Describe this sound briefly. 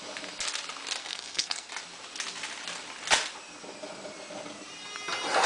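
A stainless steel pan lid is set down on a frying pan with a sharp clink.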